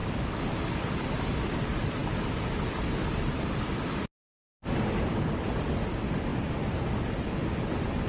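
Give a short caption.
Small waterfall and rushing mountain stream: a steady, even rush of water.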